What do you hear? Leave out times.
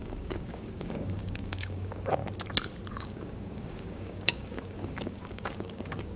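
Close-miked chewing of KFC French fries, with scattered crisp crunches and small wet mouth clicks.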